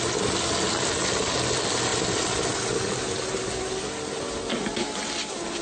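Steady bubbling hiss of food cooking in pots on a stovetop, with two light clicks about four and a half seconds in as a spice jar is handled.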